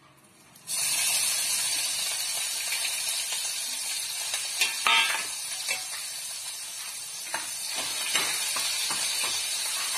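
Green chillies hitting hot oil in a pan, bursting into a loud sizzle about half a second in and sizzling steadily, with a few clinks of a spoon against the pan.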